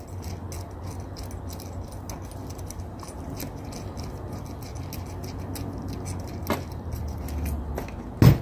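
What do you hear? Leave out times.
Small steel bolts and washers clinking against metal and a tabletop as they are taken out of a shifter shaft by hand and set down.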